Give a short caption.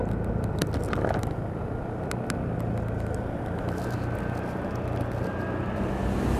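Motor scooter being ridden, heard from the rider's microphone: a steady rush of engine and wind noise with a faint high whine that drifts slowly in pitch.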